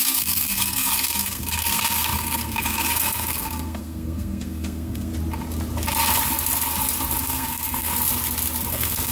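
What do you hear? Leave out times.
Dry potassium hydroxide flakes poured from a plastic bottle into a plastic scale bowl, a dense rattling patter of small flakes landing.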